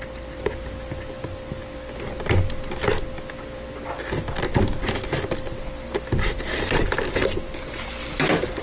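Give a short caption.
A cardboard microphone box being handled and turned over by hand, with several sharp taps and knocks spread through and the rustle of handling between them.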